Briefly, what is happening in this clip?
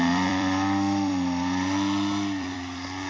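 DLE 55cc single-cylinder two-stroke petrol engine of a 2.2 m Sbach 342 RC aerobatic plane in flight.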